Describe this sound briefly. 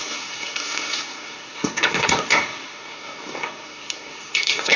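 Flower stems and leaves rustling as they are handled and pushed into floral foam, with a few sharp snips of pruning shears cutting stems.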